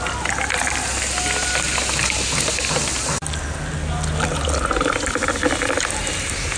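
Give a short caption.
Cola poured from a plastic bottle into a glass, with hissing and fizzing.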